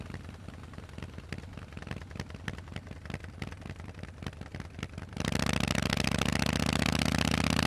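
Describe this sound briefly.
Harley-Davidson Forty-Eight's V-twin through Vance & Hines exhaust pipes while riding. It pulls under throttle with the pitch slowly rising.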